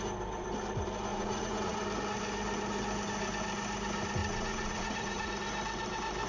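Benchtop band saw running with a steady whine while its blade cuts through a wooden dowel (a broomstick). The cutting noise stops abruptly near the end as the blade comes through the wood, leaving the saw running.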